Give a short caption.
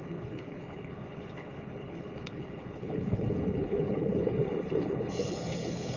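A scuba diver breathing through a regulator underwater.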